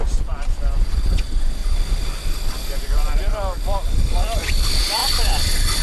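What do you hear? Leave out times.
Wind buffeting the microphone on an open boat at sea, a strong steady low rumble, with faint voices calling out now and then.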